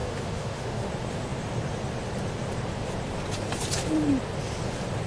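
Steady outdoor background with a single short, low hooting bird call, falling slightly in pitch, about three and a half seconds in. A few light clicks of bamboo sticks poking through dry leaf litter come just before the call and again near the end.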